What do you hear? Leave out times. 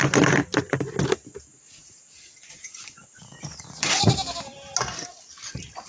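Goats bleating several times.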